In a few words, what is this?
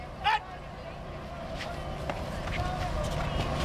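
horn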